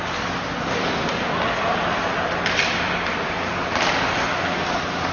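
Ice hockey game in an arena: skates scraping the ice, with a few sharper hissing scrapes about two and a half and four seconds in, over a steady arena hum and distant voices.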